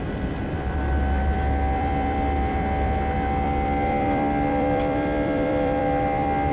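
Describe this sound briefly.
Airbus A320 jet engine heard from inside the cabin at a window seat beside it: a steady drone with several steady whining tones over a low rumble.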